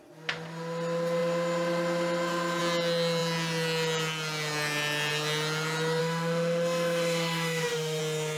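DeWalt benchtop thickness planer switching on with a click, spinning up over about a second, then running with a steady whine. Its pitch dips slightly a couple of times as it planes red oak boards to thickness.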